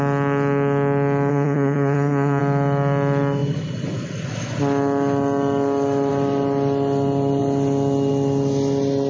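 Air horn of a 3TE10M diesel locomotive, two long blasts of a steady chord: the first cuts off just before 3.5 seconds in, the second starts about a second later and is held on.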